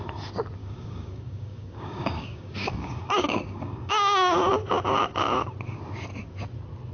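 Newborn baby crying in short cries, the loudest a high, wavering wail about three and a half seconds in.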